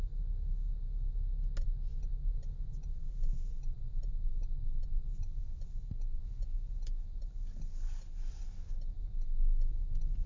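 Car cabin rumble while driving slowly on an iced-over road: a steady low drone of engine and tyres, with a couple of sharp clicks and a brief hiss about seven and a half seconds in.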